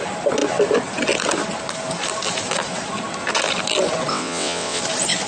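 Young macaques shuffling on a leaf-strewn concrete ledge: scattered short rustles and scrapes, in small clusters about half a second in, just past a second, and again around three and a half seconds in.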